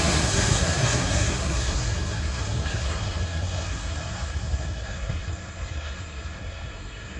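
Twin turbofan engines of an ANA Boeing 777-200 at full takeoff thrust during its takeoff roll: a loud, deep roar with a faint high whine that fades steadily as the jet moves away down the runway.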